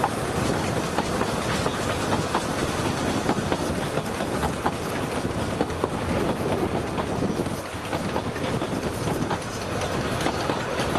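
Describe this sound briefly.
Narrow-gauge train running along the line: a steady rumble with frequent sharp clicks from the wheels and track.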